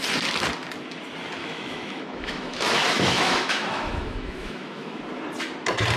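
Handling noise of black fuel tank straps in a plastic bag: the plastic rustling as the straps are lifted and carried, with a sudden rustle or clatter about two and a half seconds in and another short one near the end as they are laid on a workbench.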